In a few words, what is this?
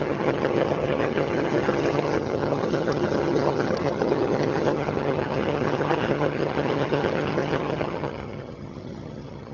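boiling water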